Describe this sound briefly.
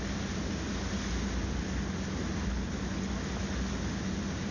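Steady loud rush of churning water from an artificial standing surf wave, with a steady low hum underneath.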